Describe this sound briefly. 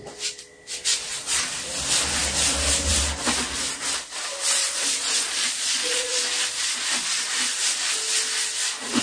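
Wet sponge scrubbing a wooden butcher-block countertop, a rapid rubbing scrape in long stretches, broken by a few sharp knocks of things being handled.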